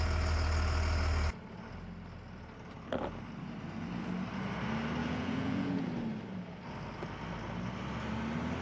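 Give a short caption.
First-gen Dodge Cummins diesel truck pulling away and accelerating. The engine note climbs and drops back several times as it goes up through the gears.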